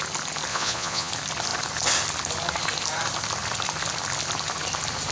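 Coconut milk bubbling at a boil in an open pan, a steady crackle of small pops with one louder pop about one and a half seconds in.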